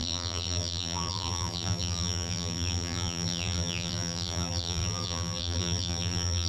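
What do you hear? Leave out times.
Outdoor bird and insect chorus: a steady high-pitched insect whine under a rapid run of short falling chirps.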